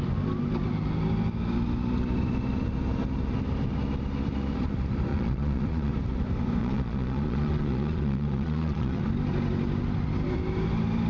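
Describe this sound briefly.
Honda CBR 650F's inline four-cylinder engine running as the motorcycle rides at low speed. Its pitch rises and falls a few times with the throttle.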